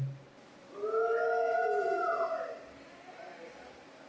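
A person's single long drawn-out 'woo' cheer, held for about a second and a half and falling in pitch at the end.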